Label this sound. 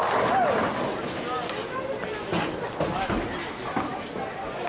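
bowling pins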